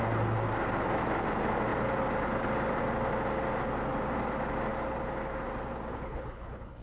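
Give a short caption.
Motor grader's diesel engine running.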